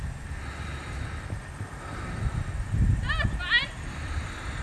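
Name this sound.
wind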